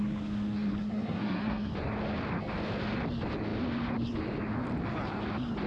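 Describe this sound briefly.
Jet ski engine running at steady high revs at speed over a choppy sea, with water spray and the hull slapping on waves.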